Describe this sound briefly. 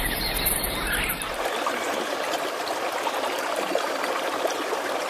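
Scattered bird chirps over forest background noise.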